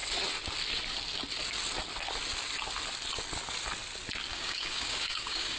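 Close-miked eating sounds: wet chewing and lip smacks with many short clicks, while gloved hands tear apart a pork knuckle.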